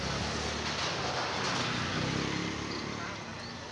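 Busy street-market ambience: a steady wash of motorbike traffic with scattered voices. A brief high-pitched tone sounds near the end.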